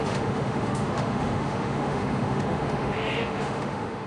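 Engine of heavy machinery running steadily at idle, a constant low hum with outdoor background noise.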